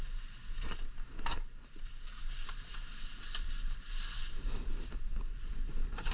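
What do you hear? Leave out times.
Plastic bag crinkling and rustling as it is handled, mixed with irregular knocks and scrapes, over a steady low hum.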